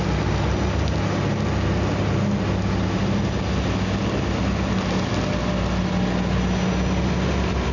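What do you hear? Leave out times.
Manitowoc 4600 dragline's engine running steadily under load while the bucket works in rock.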